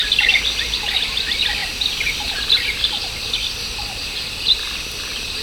桃米巷, 南投縣埔里鎮 - Birdsong
Birdsong
Binaural recordings
Sony PCM D100+ Soundman OKM II
30 April 2015, 06:27